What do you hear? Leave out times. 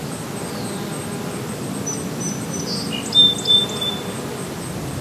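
Summer marsh insects.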